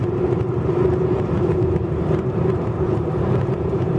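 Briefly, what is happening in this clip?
A vehicle running at a steady speed: a constant hum over heavy low road rumble that holds even throughout.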